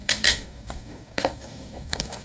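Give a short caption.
Plastic packaging being handled: a plastic bag and a clear plastic tub crinkle and click.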